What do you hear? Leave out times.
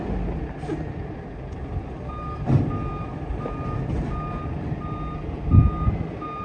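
Mack LEU garbage truck running at low speed.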